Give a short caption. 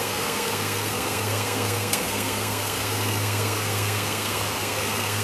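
Steady rain sound, an even hiss with no breaks.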